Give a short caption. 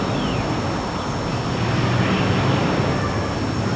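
Steady outdoor street noise.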